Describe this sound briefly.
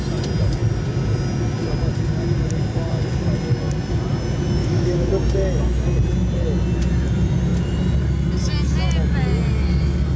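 Cabin noise of a Fokker 100 airliner taxiing: a steady low rumble of its jet engines and airframe, with passengers' voices talking in the background.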